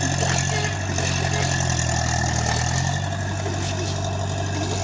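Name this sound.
tractor engine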